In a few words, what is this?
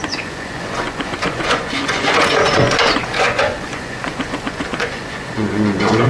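cat scratching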